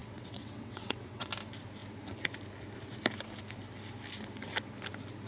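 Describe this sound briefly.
Foil gum wrapper crinkling and clicking as fingers fold and crease it: scattered small ticks throughout.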